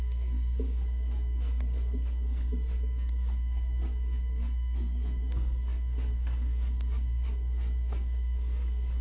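A white cloth towel rubbed quickly back and forth over the canvas of a handbag, working in a spot-test of suede cleaner, in a run of faint, even strokes about three a second. A steady low hum runs underneath and is the loudest sound.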